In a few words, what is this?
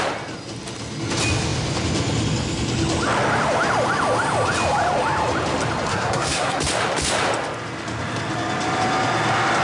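police siren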